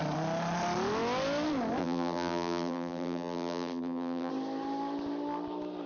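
Twin-turbo Audi R8 V10 held at launch revs on the start line, then launching about half a second in and accelerating hard down the drag strip. The engine pitch climbs and drops sharply at three quick upshifts, and grows a little fainter as the car pulls away.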